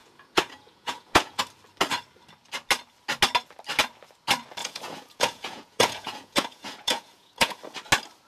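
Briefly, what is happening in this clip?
A tool striking wood again and again.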